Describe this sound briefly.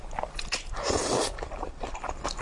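Close-miked eating sounds of a person eating noodles with chopsticks: wet chewing and smacking with many small mouth clicks, broken by several longer slurps of noodles.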